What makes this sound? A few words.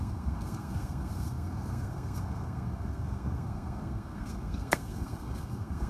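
golf club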